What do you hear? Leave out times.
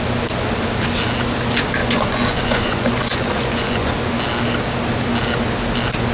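Scattered light clicks, taps and rustles of hands handling a book clamped in a bench vise.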